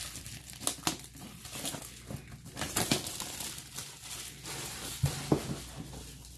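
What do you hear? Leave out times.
Plastic shrink wrap on a cardboard box being slit with a pocket knife and torn off, crinkling and tearing in irregular bursts.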